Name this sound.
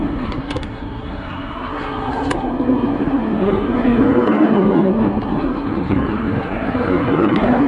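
road traffic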